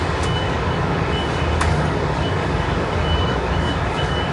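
City traffic noise from the streets below: a steady low rumble of passing vehicles, with a faint steady high-pitched tone over it.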